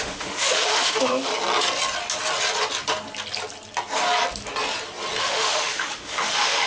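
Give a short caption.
A slotted metal spoon stirring salted water with whole spices round a large metal pot: continuous swishing and sloshing of water, with frequent small clicks and knocks of the spoon against the pot.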